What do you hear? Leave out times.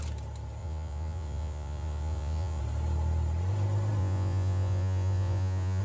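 Ferrari F12berlinetta's V12 running at low revs while the car creeps forward, its deep note shifting in pitch a couple of times.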